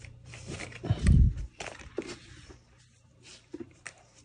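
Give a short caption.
Handling of a cardboard gift box and a cotton dust bag: intermittent short rustles, scrapes and taps as the lid comes off and the bag is lifted out and opened.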